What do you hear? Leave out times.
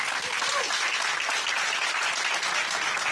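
Audience applause, dying away gradually.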